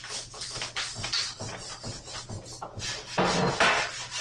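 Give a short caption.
Stiff hand scrub brush rasping against a rusty cast-iron claw foot and tub, in quick, uneven back-and-forth strokes that knock off loose rust and flaking paint.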